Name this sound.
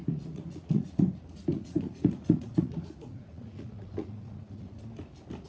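object handling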